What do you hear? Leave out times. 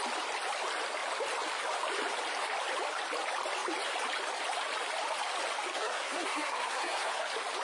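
Forest stream flowing: a steady, light rush of running water that does not change.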